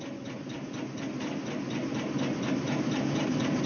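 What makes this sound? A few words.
power hammer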